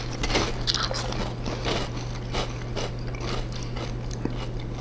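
Chewing of Funyuns onion rings dipped in cream cheese, with irregular crisp crunches as the snack breaks up. A steady low hum sits underneath.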